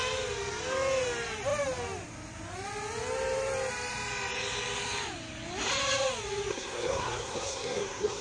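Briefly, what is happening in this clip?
XHover 230 FPV quadcopter's electric motors and propellers whining, the pitch rising and falling as the throttle changes.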